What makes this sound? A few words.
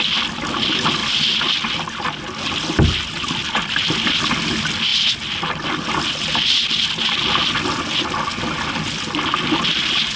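kayak paddling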